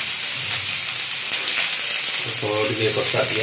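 Freshly chopped onions sizzling in hot oil in a steel frying pan, a steady frying hiss with small pops and crackles.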